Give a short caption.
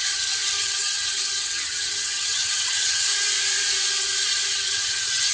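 Holy Stone HS210 toy micro quadcopter flying, its four small motors and propellers giving a steady high-pitched whir that wavers slightly in pitch as the drone holds its hover.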